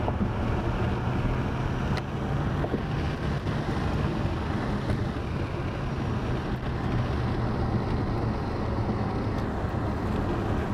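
Cabin noise of a Tesla Model S Beta electric sedan being driven: steady tyre and road noise with a low hum from the rear drive motor. A passenger says it sounds like an engine rather than an electric motor.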